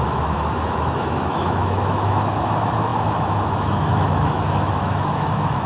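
Steady outdoor background noise: an even hiss with a low hum underneath, and a brief faint knock near the end.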